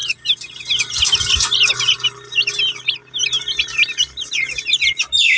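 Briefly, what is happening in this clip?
Baby chicks peeping: a steady stream of short, high peeps that slide down in pitch.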